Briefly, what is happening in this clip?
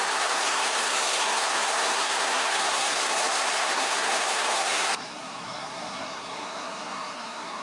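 Vacuum cleaner running with a steady, loud hiss as its floor nozzle is drawn over a cat's fur.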